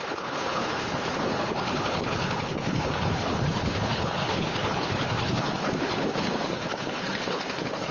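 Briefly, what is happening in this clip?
Engines of farm machines working a flooded rice paddy, running steadily with a fast, uneven rattle.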